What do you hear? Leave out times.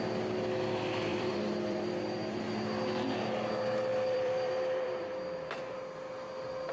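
Sanitaire commercial upright vacuum cleaner running on carpet, with a steady motor whine.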